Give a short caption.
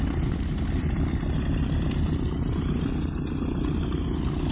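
Piston engines of a World War II twin-engine bomber running as it taxis past, a loud steady low rumble.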